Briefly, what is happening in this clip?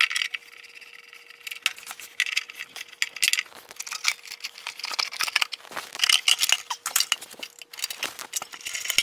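Small metal clicks, clinks and rattles of hand tools, screws and wires being worked inside a sheet-metal electrical box on an old lathe, with bouts of scraping and rustling.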